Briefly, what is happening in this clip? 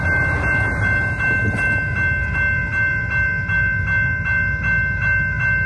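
Railroad crossing warning bell ringing in fast, even strokes as the crossing gates lower, signalling an approaching train, over a low rumble.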